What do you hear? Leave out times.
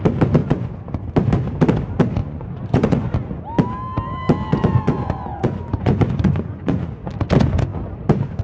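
Fireworks display.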